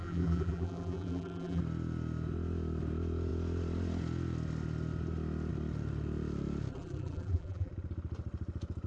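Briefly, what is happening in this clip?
SSR SR189 dirt bike's single-cylinder four-stroke engine running under changing throttle.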